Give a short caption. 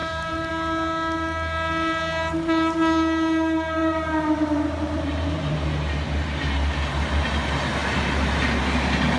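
WAP-7 electric locomotive's horn sounding long, with two brief breaks.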